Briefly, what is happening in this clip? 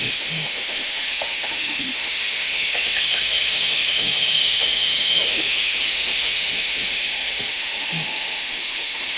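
A steady high-pitched hiss typical of a chorus of insects such as cicadas.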